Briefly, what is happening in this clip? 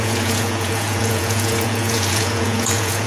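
Hand mixing a wet potato-onion and wheat-flour pakora batter in a steel bowl, a soft squishing of the batter.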